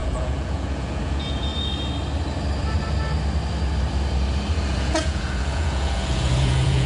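Diesel engine of a Mitsubishi Fuso Colt Diesel light truck rumbling steadily as it climbs a steep hill close by, amid the engine noise of queued cars following it up. A steadier low engine note joins about six seconds in.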